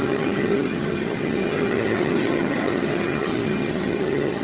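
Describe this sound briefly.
Upright vacuum cleaner running continuously as it is pushed back and forth over carpet, a steady motor hum throughout.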